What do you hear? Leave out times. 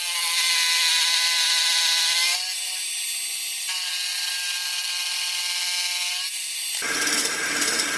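Milling machine cutting a block of annealed cold-rolled steel.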